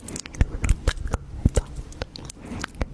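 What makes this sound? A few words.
clicking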